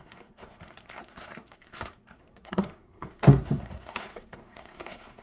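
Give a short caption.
Topps Tier One baseball boxes being opened by hand: wrapping and foil crinkling and tearing as a blade slits them.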